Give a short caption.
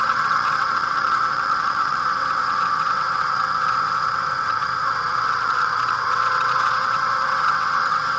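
Motorcycle running at a steady cruising speed, picked up by the bike's dashcam microphone: a constant low engine hum under a steady hiss of wind and road noise.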